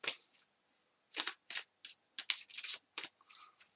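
A deck of oracle cards being shuffled by hand: a series of short strokes at irregular intervals, about a dozen in all.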